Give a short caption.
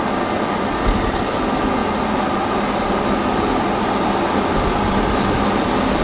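Steady, featureless hiss with no distinct events or rhythm, typical of an old film's blank soundtrack.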